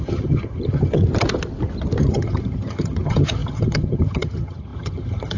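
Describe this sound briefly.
Scattered knocks and clatter aboard a small fishing boat.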